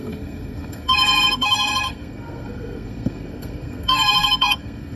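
Mobile phone ringtone: two short bursts about a second in, then another burst about three seconds later, over a low steady background rumble.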